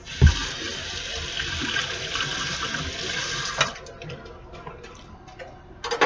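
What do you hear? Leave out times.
Kitchen faucet running into a stainless steel sink.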